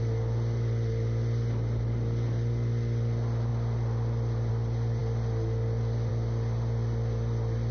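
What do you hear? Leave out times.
Jet ski engine running at a steady cruising speed over the rush of water and spray along the hull.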